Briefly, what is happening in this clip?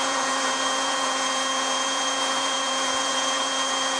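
Electric blender's brushed motor running unloaded with its base open, a steady whine, its carbon brushes sparking on the rotor's commutator.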